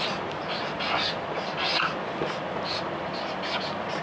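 Marker pen writing on a whiteboard: a run of short, scratchy strokes, with one louder squeak of the tip about halfway through.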